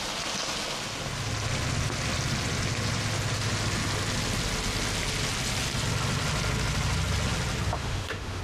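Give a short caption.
Food frying and sizzling in a pan over a campfire, with stirring and scattered small clicks.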